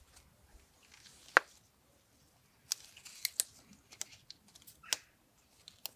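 Bonsai scissors snipping ficus shoots and leaves: one sharp snip about one and a half seconds in, the loudest, then a run of about seven more snips, with leaves rustling in between.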